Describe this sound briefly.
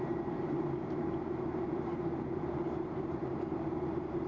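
Steady cabin drone inside a Boeing 737-800 in flight, from its CFM56-7B turbofan engines and the air rushing past the fuselage.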